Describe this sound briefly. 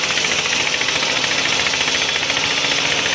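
Homemade table circular saw running steadily and ripping a coconut-wood beam lengthwise, the blade whining through the cut.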